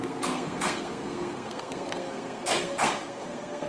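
Electric train pulling out of a station, its wheels clacking over rail joints twice in quick pairs as the bogies pass, over a steady hum.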